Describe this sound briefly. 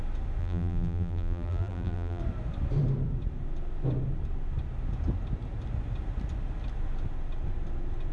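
Heavy rigid truck's diesel engine running, heard from inside the cab, with a steady low rumble.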